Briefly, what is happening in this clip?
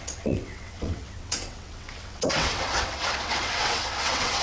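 A few metal clunks as a four-jaw chuck is handled off the lathe spindle.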